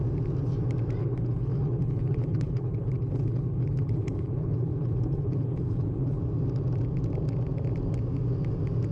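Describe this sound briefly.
Steady low rumble of wind and road noise on a cyclist's camera while riding in traffic, with frequent small clicks and rattles.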